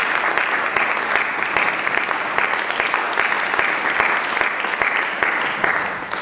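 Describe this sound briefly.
Audience applauding.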